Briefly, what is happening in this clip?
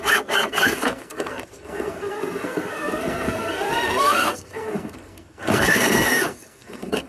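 A scale RC crawler's small electric motor and gearbox whining through quick throttle blips.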